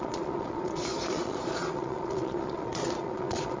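Spatula slowly folding thick carrot cake batter in a plastic bowl: faint scraping and stirring against the bowl, with a few soft clicks, over a low steady hum.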